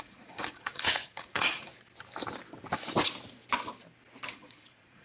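Small items being handled on a workbench: rustling and light scraping with scattered clicks, two sharp clicks about a second in and half a second apart.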